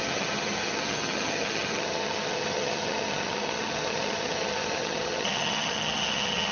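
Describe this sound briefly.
Steady machine hum and hiss of running shop equipment, with several steady whining tones.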